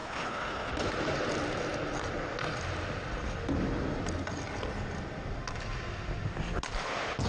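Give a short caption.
Hockey skate blades scraping and carving the ice, with frequent knocks of a stick and puck on the ice.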